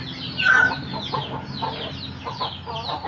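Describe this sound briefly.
Chickens clucking.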